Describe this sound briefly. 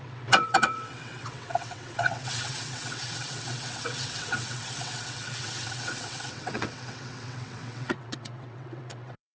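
Sliced mushrooms, garlic and green chillies stir-frying in a pan: sizzling, with chopsticks knocking and scraping against the pan over a steady low hum.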